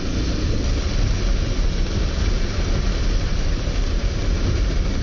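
Heavy rain and vehicles driving through a flooded road: a steady hiss over a deep, continuous rumble.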